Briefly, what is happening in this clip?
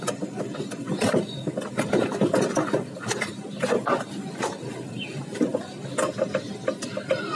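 Light, irregular clicks and knocks of metal as the magneto cover is worked loose from a Yamaha Vega ZR crankcase by hand.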